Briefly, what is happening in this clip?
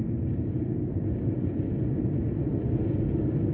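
Steady low rumble of a vehicle on the move, road and engine noise that holds much the same throughout.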